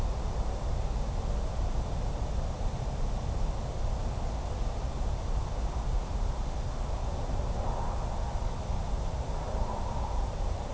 Dorridge, West Midlands, UK - Garden 2
3 minute recording of my back garden recorded on a Yamaha Pocketrak